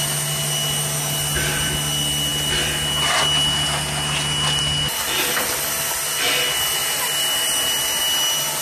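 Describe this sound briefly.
Standing steam locomotive NM25 hissing steam steadily, with a constant high whine and low hum, and a couple of brief clicks.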